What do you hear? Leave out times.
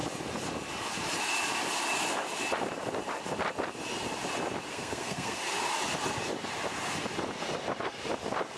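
McDonnell Douglas MD-80-series airliner taxiing, its two tail-mounted JT8D turbofans running steadily at low taxi power with a faint high whine over the engine noise.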